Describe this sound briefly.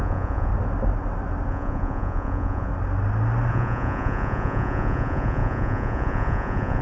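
Fire truck's engine and road noise heard from inside the cab while driving, a steady low drone with a constant hum through most of it.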